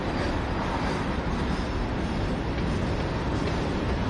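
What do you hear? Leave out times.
A passing train: the steady rolling noise of railcars moving along the track.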